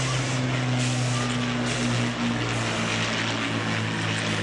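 Piston aero engines of an Avro Lancaster bomber flying past in formation with a Hurricane and a Spitfire: a loud, steady multi-engine propeller drone. The Lancaster's engines are four Rolls-Royce Merlin V12s.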